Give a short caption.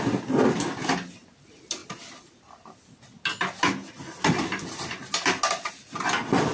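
Handling noises from a Compaq computer power supply and a sheet-metal desktop case as they are moved about on a wooden table: scattered knocks and clicks.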